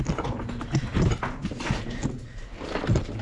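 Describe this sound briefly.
A person scrambling down over loose rock: irregular crunching and scraping of boots and hands on stone.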